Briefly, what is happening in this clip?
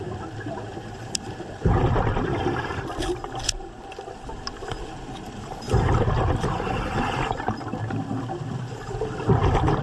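A diver breathing underwater through a regulator, heard from close by.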